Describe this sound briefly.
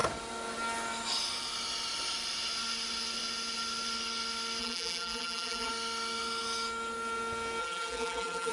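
HSD spindle of a CNC router running at high speed while its bit routes a curved wooden door-frame part: a steady high-pitched whine over the rasp of cutting wood.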